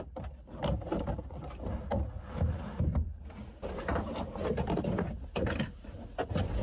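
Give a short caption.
A string of sharp knocks, clicks and rattles of car body and trim parts being handled and worked loose.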